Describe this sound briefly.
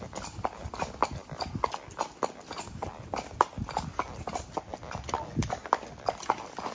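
Horses' hooves clip-clopping as a group of riders moves along.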